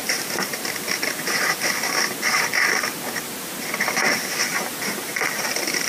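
Scissors cutting through paper in short, faint crunching snips, with a few sharper clicks as the blades close.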